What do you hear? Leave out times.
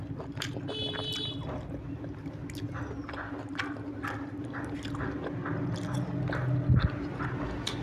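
Close-miked chewing and wet lip-smacking as a man eats rice and mutton curry by hand, with many short clicks throughout.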